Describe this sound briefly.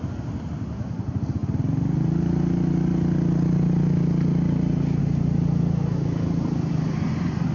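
Motor vehicles running nearby, a steady engine-and-road rumble.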